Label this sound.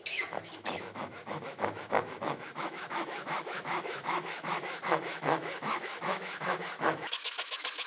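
hand plane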